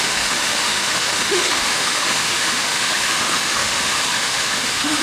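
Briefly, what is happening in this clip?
Pool water-feature waterfall splashing steadily into the pool.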